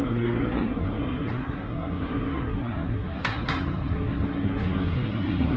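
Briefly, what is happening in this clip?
Supermarine Spitfire's Rolls-Royce Merlin V12 engine and propeller at takeoff power, a loud steady drone through the takeoff roll and lift-off.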